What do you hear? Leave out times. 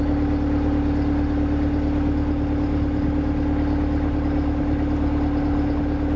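Narrowboat diesel engine running.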